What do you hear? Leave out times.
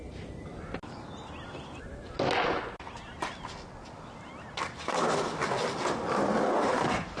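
Skateboard on a concrete bank.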